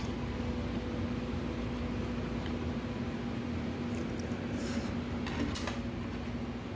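A steady mechanical hum with a constant low tone, with a few short clinks of a spoon against a stainless-steel rice bowl, the brightest around four and a half and five and a half seconds in.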